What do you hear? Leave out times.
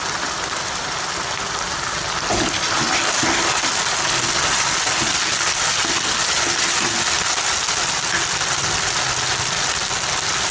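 Chopped onions and cashew-onion paste sizzling and crackling in hot oil in a kadai, stirred with a flat metal spatula that scrapes and clicks against the pan.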